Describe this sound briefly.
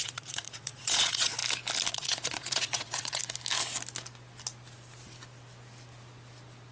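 A Pokémon trading-card booster pack's foil wrapper being torn open and crinkled.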